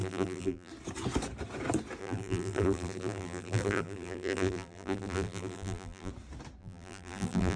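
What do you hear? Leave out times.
Cardboard wine shipping box being handled: its flaps and folded cardboard insert rustling, scraping and knocking irregularly as hands open it.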